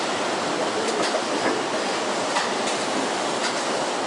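Shrink-wrapping bundling machine for ice cream tubs running: a steady rushing hiss with a few sharp mechanical clicks and knocks at irregular intervals, the loudest near the end.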